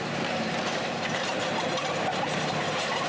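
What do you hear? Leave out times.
John Deere 9620R four-wheel-drive tractor, with its Cummins 15-litre six-cylinder diesel, running steadily under load while pulling a wide air drill through stubble, along with the drill's rattle over the ground.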